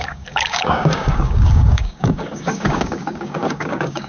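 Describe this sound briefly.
Scattered clicks, knocks and splashes from handling a caught largemouth bass and fishing tackle over the side of a small boat.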